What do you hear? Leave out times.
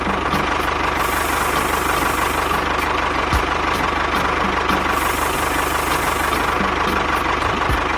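Tractor engine running steadily.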